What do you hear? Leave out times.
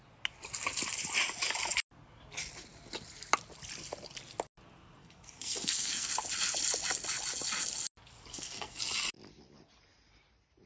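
Water spraying from a garden hose through a multi-pattern spray nozzle, heard as loud hissing in several short stretches broken by abrupt cuts, with a few sharp clicks.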